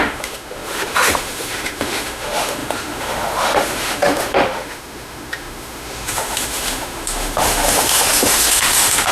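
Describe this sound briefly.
Cardboard keyboard box being handled and opened: scattered knocks, taps and scrapes of cardboard and packaging, some sharp and crisp.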